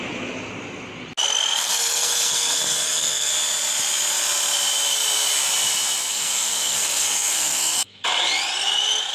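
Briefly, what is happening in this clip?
Electric power tool running on steel with a steady high whine.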